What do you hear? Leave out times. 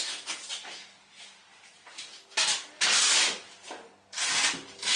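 Velcro straps on a horse's travel boots being pulled open: several short tearing sounds.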